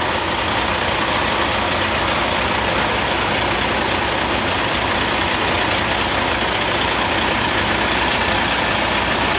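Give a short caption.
Heavy dump truck's diesel engine running steadily at an even, unchanging speed.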